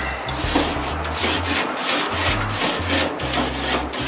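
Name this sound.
grill brush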